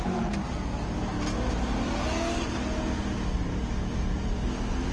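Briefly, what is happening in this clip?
Drift car engine revving up and down with the throttle while the tyres skid.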